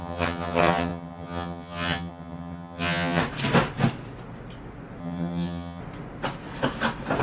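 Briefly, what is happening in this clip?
Refrigerator-freezer door and containers being handled as a cup of shaved ice is put away. Scattered knocks and bumps.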